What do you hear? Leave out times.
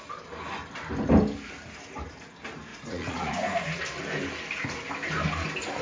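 Toilet tank refilling with running water after a flush.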